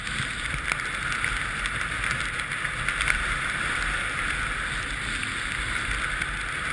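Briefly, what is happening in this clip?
Snowboard sliding and carving over groomed snow, a steady scraping hiss, with wind rumbling on the microphone.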